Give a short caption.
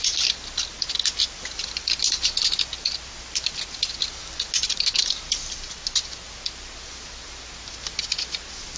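Computer keyboard typing: quick runs of key clicks in several bursts, with short pauses between them, over a faint steady low hum.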